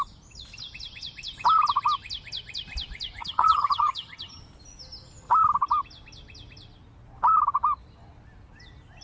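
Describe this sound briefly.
Zebra dove calling.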